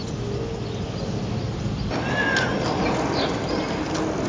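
Low rumbling, then from about two seconds in inline skates rolling on an asphalt road: a light hiss of wheels with scattered clicks of the skaters' strides, and one brief high chirp.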